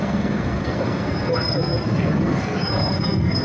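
Street background noise: a steady low traffic rumble with a faint high-pitched whine on top and some indistinct murmuring.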